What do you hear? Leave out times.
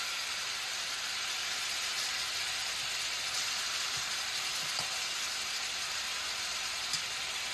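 Turkey neck pieces sizzling steadily as they sear in hot oil in an aluminium pan, with occasional sharp clicks and scrapes of a metal spatula as the meat is turned.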